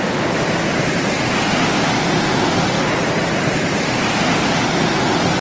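Small waterfall rushing over boulders into a stream pool, a loud, steady rush of water heard close up. It cuts off abruptly to silence just before the end.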